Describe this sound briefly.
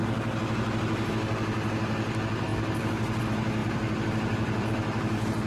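Steady low machine hum, as from an appliance or fan running.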